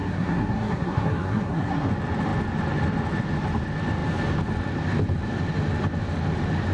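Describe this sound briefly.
Steady road noise inside a 2003 Acura MDX cruising at highway speed.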